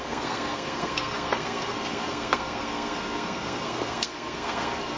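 A children's plastic ride-on toy car rolling on a concrete patio: a steady rumble from its wheels, with a few sharp clicks and knocks.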